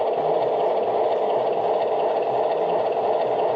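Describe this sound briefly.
Williams O scale RS-3 model locomotive's True Blast Plus sound system playing a diesel engine sound through its small onboard speaker, thin with no deep bass. It runs steadily.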